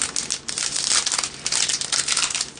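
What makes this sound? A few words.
foil wrapper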